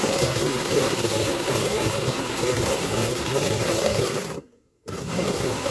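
Hand-cranked drum carder turning steadily, its toothed drums drawing wool locks in from the feed tray with a steady noisy whir. The cranking stops about three-quarters of the way through, runs again for about a second, then stops.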